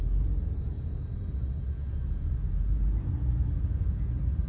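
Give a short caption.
Steady low rumble of a taxi's engine and tyres heard from inside the cabin while driving in traffic.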